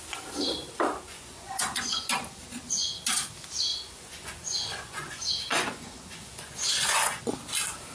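Irregular sharp clicks and clatter of cable connectors being handled and pulled at the rear ports of a desktop computer's metal case.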